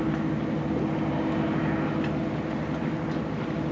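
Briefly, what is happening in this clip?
Steady drone of a ship's diesel engine running at constant speed: an even hum of several held tones over a fast low throb.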